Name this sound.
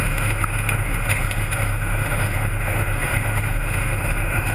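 ultralight engine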